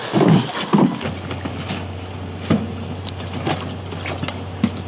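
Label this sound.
knocks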